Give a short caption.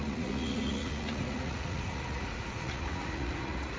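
Steady road traffic noise heard from a moving road bike.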